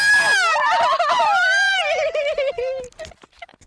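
Two men shouting and wailing in high, strained voices that overlap; the shouting dies away about three seconds in.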